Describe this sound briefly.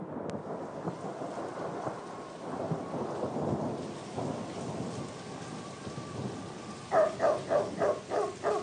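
A loud, continuous low rumble with a hiss over it that swells and eases.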